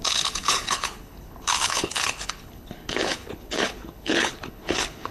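Crunchy chewing: a string of sharp, crisp crunches, first in two quick clusters, then one about every half second.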